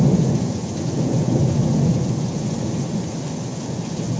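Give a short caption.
Heavy monsoon rain pouring steadily onto a road.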